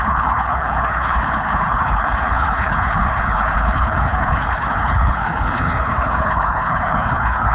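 HO-scale model train rolling along the track, a steady rumbling whir heard up close from a camera riding on the flatcar being pushed by the locomotive.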